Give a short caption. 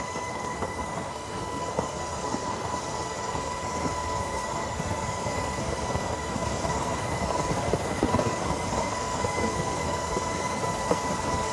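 Helicopter cabin noise heard from inside: the steady din of the rotor and engines, with a steady high-pitched whine over it.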